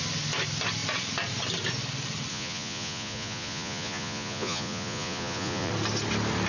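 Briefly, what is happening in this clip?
Rice noodles, bean sprouts and greens sizzling in oil in a large shallow wok while being stir-fried, with a metal spatula scraping and clacking against the pan many times.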